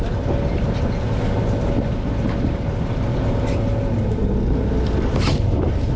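A fishing boat's engine running with a steady low rumble, and a brief sharp click about five seconds in.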